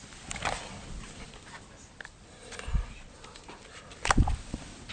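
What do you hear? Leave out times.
Scattered knocks and clicks in a small room, a handful of them loud.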